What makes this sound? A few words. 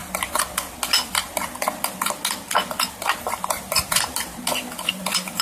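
spoon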